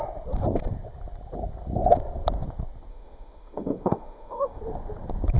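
Water sloshing and splashing around a kayak's hull as it is paddled and turned, with uneven splashes and a few short knocks.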